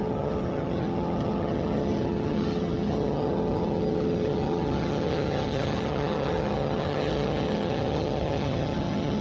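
Aircraft engine droning at one steady pitch overhead, over a low rumble.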